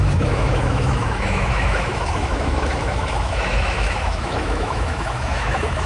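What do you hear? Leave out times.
Steady running water, a small stream trickling.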